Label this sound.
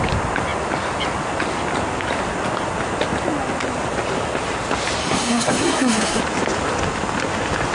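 footsteps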